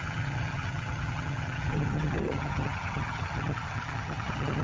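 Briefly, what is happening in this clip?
John Deere 5300 tractor's three-cylinder diesel engine running steadily as the tractor drives.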